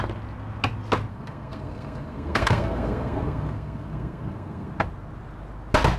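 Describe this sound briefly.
Plastic bottom cover of an ASUS TUF Gaming A15 laptop being pried off with a pry tool: a series of irregular sharp clicks and snaps as the case clips let go, among handling rattles of the plastic.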